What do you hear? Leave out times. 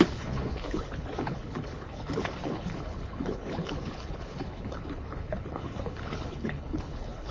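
Wind buffeting the microphone over small waves lapping and slapping against a small boat's hull, with a few sharp knocks scattered through.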